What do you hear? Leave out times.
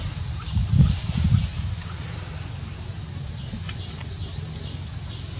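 A steady, high-pitched insect chorus.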